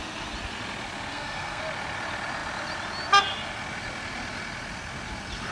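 A single short vehicle horn toot about halfway through, over faint outdoor ambience.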